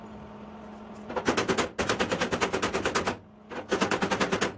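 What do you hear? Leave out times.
Handheld pneumatic hammer tool striking the sheet-steel fender of a 1953 Chevy truck with rapid-fire blows.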